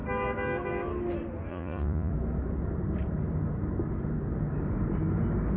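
A vehicle horn sounds once for about a second near the start, over the steady low rumble of a city bus engine idling. A thin high beep comes in near the end.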